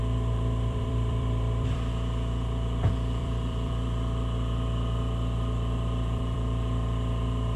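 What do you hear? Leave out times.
Oxy-propane torch flame running steadily, a low steady rush.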